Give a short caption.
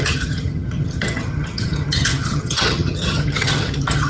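A person chewing a mouthful of fried noodles and prawn crackers close to the microphone, with several short crisp crunches spread through it.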